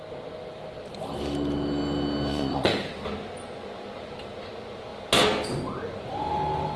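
CNC router axis drive motors whining as the gantry and spindle move through an automatic tool change, with two sharp knocks from the tool-change spindle about two and a half seconds apart, the second the loudest. Near the end the whine rises and falls as an axis speeds up and slows down.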